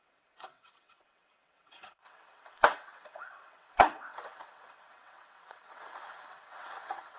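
Two sharp machete chops into a green bamboo pole, a little over a second apart, with a few lighter taps before them. Afterwards comes a dry rustling in the bamboo leaf litter.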